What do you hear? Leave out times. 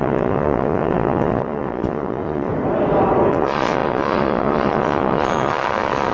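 Ship's pump-room machinery running with a loud, steady roar and a constant low hum.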